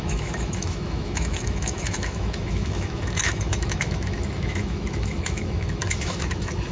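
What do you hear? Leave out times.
Small scattered clicks and ticks from the moving parts of a diecast toy garbage truck being worked by hand, over a steady low background rumble.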